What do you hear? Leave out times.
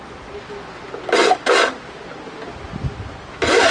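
A knife blade scraping along a slender fishing rod in about twenty short strokes, some in quick pairs or runs.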